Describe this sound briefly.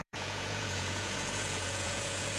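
Diesel engines of loaded sugarcane trucks running as they approach and pass on the road.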